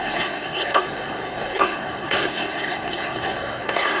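Metal spoon stirring a thick pumpkin-seed stew in a stainless steel saucepan, with three sharp clinks of the spoon against the pan, the loudest a little over two seconds in.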